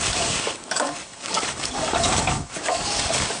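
The recoil starter of a petrol generator's four-stroke engine is pulled a few times in separate strokes, with the rope whirring out and the engine turning over without firing. This cranking spreads a few grams of oil put through the spark plug hole over the cylinder walls to preserve the engine for storage.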